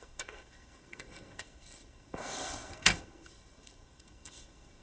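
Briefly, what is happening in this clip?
Plastic model kit fuselage halves handled and pressed together: scattered small clicks and taps of plastic.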